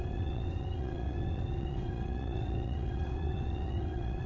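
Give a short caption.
Rotork electric valve actuator's motor running with a steady hum as it drives the valve toward fully closed.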